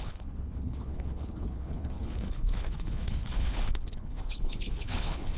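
Insect chirping, most likely a cricket: short high triplet chirps repeating about twice a second, over a low steady rumble. There are bursts of rustling about two, three and a half, and five seconds in, as of hands working in pine-needle litter.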